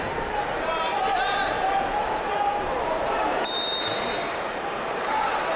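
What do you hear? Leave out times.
Wrestling-tournament hall ambience: background voices of coaches and spectators, with short high squeaks and a few dull thuds from the mat.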